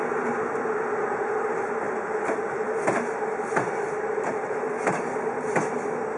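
Passenger coaches of an arriving train rolling slowly past on the track, a steady rumble with a hum. The wheels clack sharply over rail joints, the clacks coming in pairs.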